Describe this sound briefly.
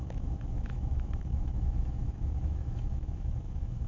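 Steady low rumble of a vehicle driving along a road, heard from inside the cabin: tyre and road noise with the engine underneath, and a few faint scattered clicks.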